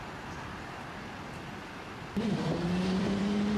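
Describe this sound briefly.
Steady city street traffic noise.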